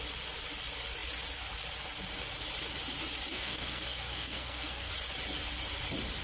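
Onion, garlic and chilies sizzling in hot oil in a metal wok with a steady hiss as a metal spatula stirs them through the freshly added oyster and soy sauce. A few sharp knocks of the spatula against the wok come near the end.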